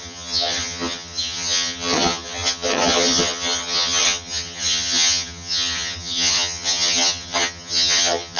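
Plastic shopping bags rustling and crinkling as groceries are rummaged through and handled, with a sharp knock about two and a half seconds in and another near the end.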